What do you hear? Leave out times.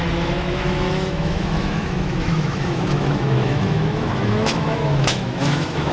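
Several banger-racing cars' engines running and revving together, their pitch rising and falling as they accelerate and lift off.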